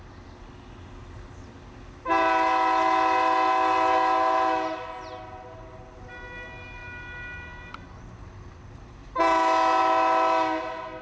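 Diesel freight locomotive's multi-chime air horn sounding two long blasts for a level crossing, the first about two and a half seconds long and the second shorter, over a low rumble from the approaching train.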